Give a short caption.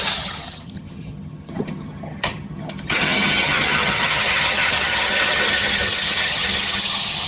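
Cordless power driver with a socket running in three long bursts, backing out the bolts of a bolt-in sports cage. A couple of sharp clicks fall between the first two bursts.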